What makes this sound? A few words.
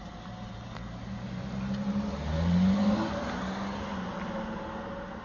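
car engine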